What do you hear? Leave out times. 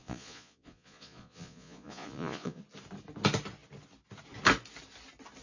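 Handling and tearing open a cardboard shipping box: irregular taps, knocks and scrapes on the cardboard and the tearing of its flap.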